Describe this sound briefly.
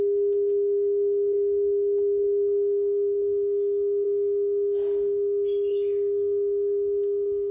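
A steady 400 Hz test tone from a Nakamichi ZX-7 cassette deck, used as the reference tone for checking level and azimuth.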